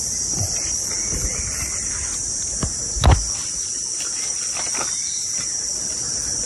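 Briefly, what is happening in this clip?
Rainforest insect chorus, a steady high-pitched buzzing that runs on without a break.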